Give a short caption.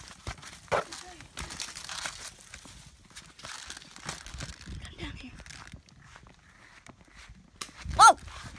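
Scattered clicks and rustling from a foam-dart blaster being handled and carried on the move.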